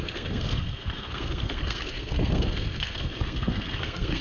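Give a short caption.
Wind buffeting an action camera's microphone as a Btwin Rockrider 540S mountain bike rolls fast down a dirt trail, with steady tyre noise and frequent short clicks and rattles from the bike going over bumps.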